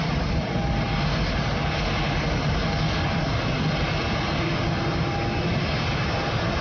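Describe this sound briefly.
ANA Boeing 787 jetliner's Rolls-Royce Trent 1000 turbofan engines running at taxi power close by: a loud, steady jet rumble with a faint high whine.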